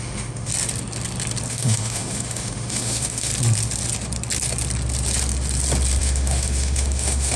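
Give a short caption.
Handling noise of plastic model kit parts.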